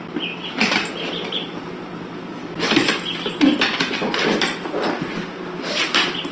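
A duckling peeping in short, faint high chirps, with bursts of scuffling, flapping and claw clicks on a wooden floor about two and a half seconds in and again near the end.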